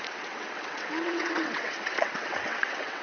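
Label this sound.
river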